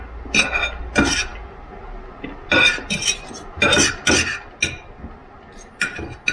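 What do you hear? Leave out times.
Knife and fork clinking and scraping on a plate while cutting food, in irregular clusters of short sharp strokes.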